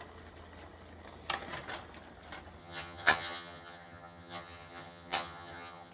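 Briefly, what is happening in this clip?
A stir fry sizzling steadily in a hot pan on high heat as its sauce thickens.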